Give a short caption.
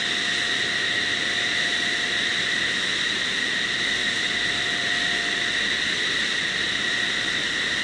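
The KAAN fighter's twin General Electric F110 turbofan engines running steadily on the ground: a loud jet rush with a high, steady whine.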